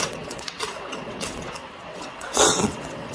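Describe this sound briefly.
Close-miked eating of baked crispy pata (pork knuckle) torn off by hand: irregular chewing, biting and crunching with wet mouth clicks and smacks.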